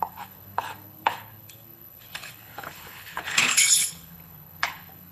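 A knife knocking on a wooden chopping board a few times, then a louder metallic clatter of tin cans being handled and knocked together, and one more knock near the end.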